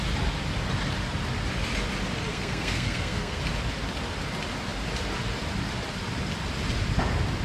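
Heavy rain falling steadily, an even hiss over a low rumble.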